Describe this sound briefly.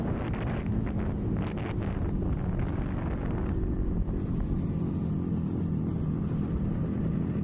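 Yamaha Rajdoot RD 350's air-cooled two-stroke twin riding alongside.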